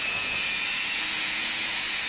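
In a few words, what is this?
table saw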